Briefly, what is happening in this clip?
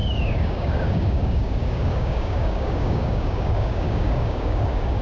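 Sea waves washing onto a beach in a steady rush, with wind buffeting the microphone.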